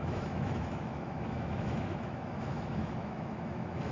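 Interior running noise of a Scania Wright Solar single-deck bus under way: a steady low rumble of the engine and road noise in the passenger cabin.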